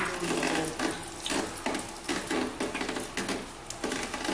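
Hot oil in an electric deep fryer sizzling and crackling in irregular bursts.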